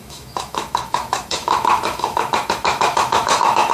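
Quick, even tapping of a utensil against a small container, as when stirring a hair-bleach mixture, about seven taps a second with a short ringing note to each. It starts about half a second in and grows louder.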